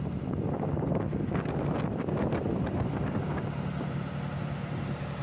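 A vehicle engine running steadily, with wind noise on the microphone.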